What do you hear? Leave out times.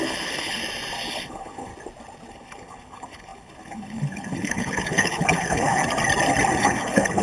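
Scuba regulator breathing underwater.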